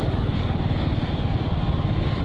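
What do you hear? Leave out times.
Royal Enfield Hunter 350 motorcycle under way at a steady speed, its single-cylinder engine holding an even, unchanging note throughout.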